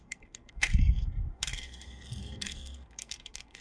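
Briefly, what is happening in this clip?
Small plastic toy cars handled and pushed on a plastic toy track: runs of quick sharp clicks and taps, a few soft thumps, and short scraping stretches of plastic rolling or sliding on plastic.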